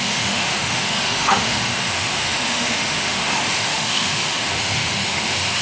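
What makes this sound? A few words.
frying meat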